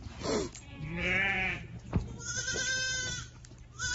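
Goats bleating: a short bleat about a second in, then a longer, quavering bleat. A single sharp knock falls between them.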